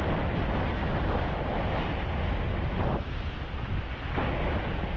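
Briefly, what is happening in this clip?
Wind buffeting the microphone of a skier moving fast down a groomed piste, a steady low rumble, with the hiss of skis sliding on packed snow swelling a few times.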